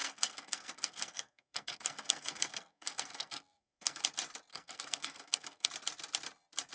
Sound effects > Objects / House appliances
Typewriter Typing 04
A foley recording of a vintage typewriter at medium distance to the microphone typing nonstop.
Una grabación de foley de una máquina de escribir vintage a media distancia del micrófono escribiendo sin parar.
Bell, Chaotic, Ding, Foley, Keyboard, Keys, Mechanical, Old, Retro, Typewriter, Typing, Vintage, Writing